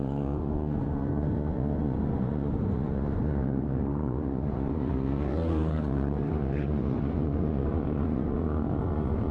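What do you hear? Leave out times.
Honda Grom motorcycle engine running while riding, its revs rising and falling, with other bikes' engines mixed in.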